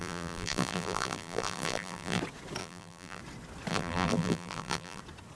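Scattered light clicks and knocks of hands working thick battery cable and setting hand tools down on a metal tool-chest top, as stripped copper cable ends are twisted together for a join.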